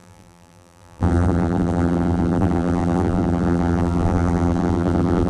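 About a second of near silence, then the single-cylinder engine of a KTM 690 Duke motorcycle running steadily under way.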